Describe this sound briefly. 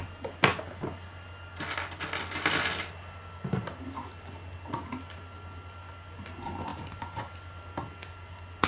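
Plastic K'nex rods and connectors clicking and snapping as they are pressed together and handled, in sharp irregular clicks with a brief rustle of pieces.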